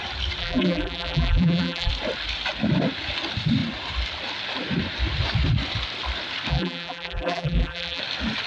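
Water splashing as a swimmer swims butterfly, a splash with each stroke roughly once a second, over a steady hiss.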